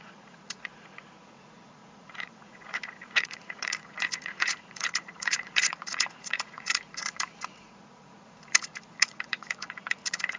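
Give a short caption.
Glass marbles clicking against one another and the wooden parts as a hand-cranked wooden rotary marble lift is turned, in three runs of rapid clicks with short pauses between. The lift is working smoothly, without jamming.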